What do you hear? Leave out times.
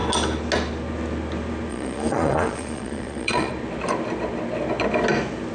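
About half a dozen faint metallic clicks and clinks of open-end wrenches on a CNC router's spindle shaft and collet nut as a 60-degree V-bit is tightened in its collet.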